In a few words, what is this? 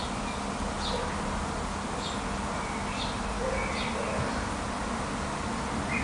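bird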